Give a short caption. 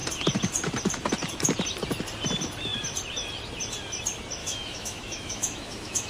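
Horse hooves galloping.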